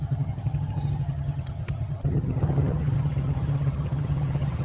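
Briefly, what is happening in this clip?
Motorcycle engine running under way, an even, rapid beat of low pulses.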